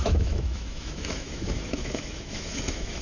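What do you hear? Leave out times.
Plastic bin bags and bubble wrap rustling and crinkling as rubbish is rummaged through by hand, with occasional knocks against the bin.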